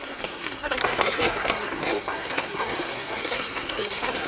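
Tunwal Elektrika e-bike ridden over a rough road: irregular clicking and rattling from the scooter's body and wheels as it goes over bumps.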